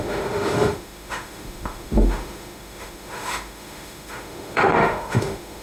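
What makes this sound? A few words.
spatula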